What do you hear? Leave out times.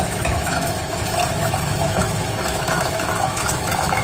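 Water pouring in a thin, steady stream from an electric kettle into a metal pan, splashing into the water already in it.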